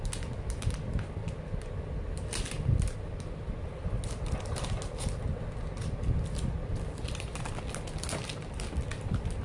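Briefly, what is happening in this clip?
Clear plastic shrink-wrap being crinkled, cut and pulled off a cardboard chocolate gift box, giving irregular crackles and taps as the box is handled, over a steady low rumble.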